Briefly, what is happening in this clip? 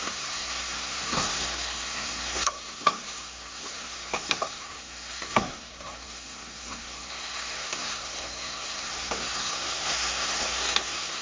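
Wet soybean sprouts sizzling in sesame oil in a stainless steel pot while a wooden spoon turns them over slowly. The hiss is steady, with scattered knocks and scrapes of the spoon against the pot.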